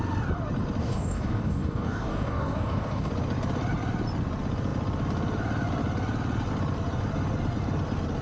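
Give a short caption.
Zontes T310 motorcycle on the move: its engine runs steadily under a dense low rumble of wind and road noise.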